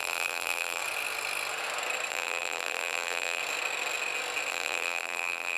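Angle grinder running steadily with a constant high whine, its disc grinding down the end of a steel electric-motor shaft.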